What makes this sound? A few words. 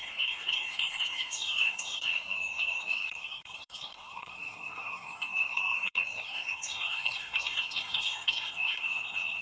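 eaglet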